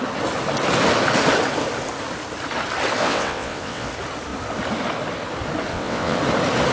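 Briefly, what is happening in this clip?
Small Gulf of Mexico waves washing up over sand and around rocks at the shoreline.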